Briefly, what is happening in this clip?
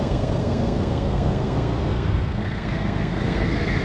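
Onboard sound of a racing kart's engine running hard, revving up and falling back as it goes through the corners.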